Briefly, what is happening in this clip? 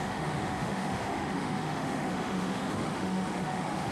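Engine of a heavy farm vehicle running at a steady speed while it drives slowly, a loud, even drone with a steady hum.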